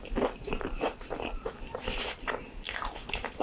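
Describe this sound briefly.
A person eating Hong Kong egg waffle: crisp bites and chewing in an irregular run of crunches.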